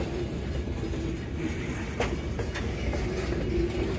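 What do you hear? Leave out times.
Freight cars rolling past on the rails, a steady low rumble with wheels clicking over the rail joints.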